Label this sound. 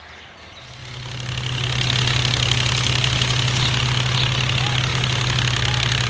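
engine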